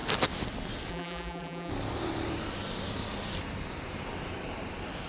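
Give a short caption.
City street ambience at a crossing at night: a steady low background of traffic.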